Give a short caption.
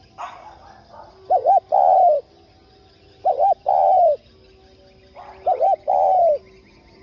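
Spotted dove singing.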